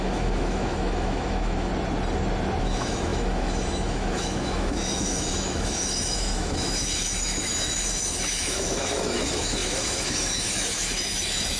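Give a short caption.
Diesel multiple-unit trains at a station platform: a diesel unit's engine runs loudly as it moves along the platform.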